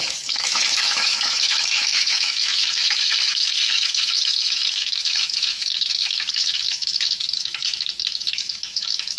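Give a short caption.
Pork ribs frying in hot oil in an aluminium pot, sizzling and crackling, with metal tongs scraping and knocking against the pot.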